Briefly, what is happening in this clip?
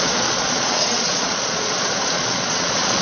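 A loud, steady rushing noise with no breaks, mostly a high hiss.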